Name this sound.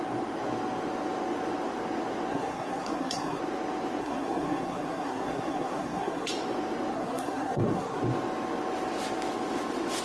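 metal parts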